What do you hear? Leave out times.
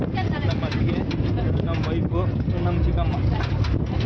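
A moving goods vehicle running steadily, with road and wind noise, heard from its open-sided, canopied cargo bed; women's voices talk over it.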